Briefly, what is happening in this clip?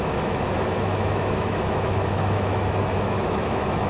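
Steady drone of a BAe ATP's twin turboprop engines and six-bladed propellers in cruise descent, heard inside the cockpit.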